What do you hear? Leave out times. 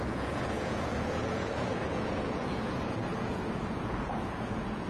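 Road traffic running steadily past, with two louder vehicle passes.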